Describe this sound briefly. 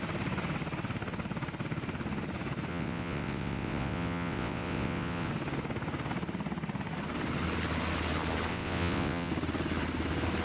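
UH-60 Black Hawk helicopter running at close range while flying low, its twin turboshaft engines and main rotor making a loud, steady noise mixed with the rush of its rotor downwash.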